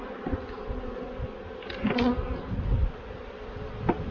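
Honeybees buzzing steadily around an open hive box, a robbing frenzy of bees trying to get at the exposed frames. A few short sharp knocks sound over the buzz, about two seconds in and again near the end.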